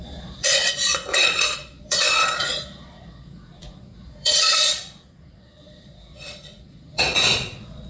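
Steel pot and perforated steel colander clattering and rattling against each other in four short bursts, with a metallic ring.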